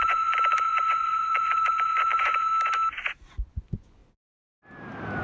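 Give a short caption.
A fire engine's siren wails in slow rising and falling sweeps.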